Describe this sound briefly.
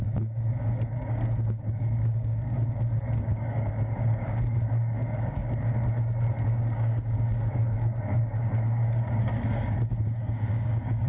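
Steady, muffled rumble of wind and road vibration picked up by a handlebar-mounted GoPro action camera on a bicycle riding along wet city streets, with car traffic close by.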